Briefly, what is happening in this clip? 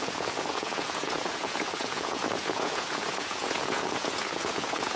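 Steady rain falling: a dense hiss made of many small drop hits.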